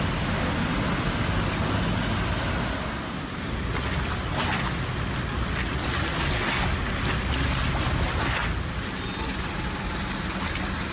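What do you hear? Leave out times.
Steady low outdoor rumble of wind on the microphone and distant engine noise.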